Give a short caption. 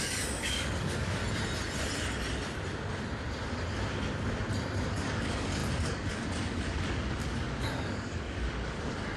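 Double-stack intermodal freight train well cars rolling past close by, a steady rumble of steel wheels on rail.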